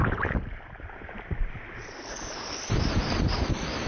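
Whitewater kayak going under in a rapid: a loud splash, then about two seconds of muffled underwater rushing while the camera is submerged. About three seconds in, the full roar of the rapid comes back as the boat resurfaces.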